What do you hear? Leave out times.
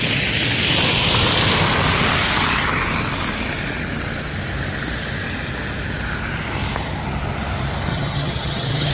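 Road traffic, cars and a box van, passing on a slush-covered road.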